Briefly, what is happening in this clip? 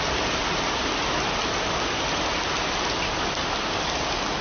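Steady downpour of rain falling on trees, grass and ground, an even hiss.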